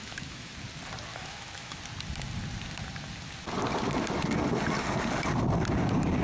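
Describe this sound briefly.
Electric motor and gears of an RC4WD Trail Finder 2 scale crawler truck whining as it drives, over a heavy steady noise like rain.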